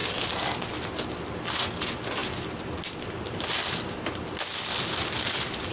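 Plastic wrapping crinkling and tearing as it is peeled off a cardboard game screen by hand, irregular and crackly, with a few sharp crackles.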